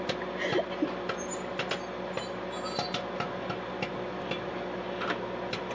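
Microwave popcorn popping inside a running Hamilton Beach microwave oven: rapid, irregular sharp pops over the oven's steady hum. Near the end the hum cuts off and a short beep sounds as the oven is stopped.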